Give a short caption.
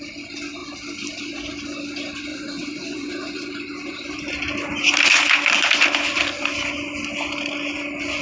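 Paper pages of a ring-binder wiring manual rustling as they are handled.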